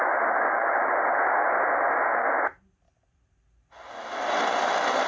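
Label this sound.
radio receiver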